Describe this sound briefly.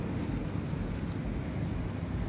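Road traffic noise: a steady low rumble.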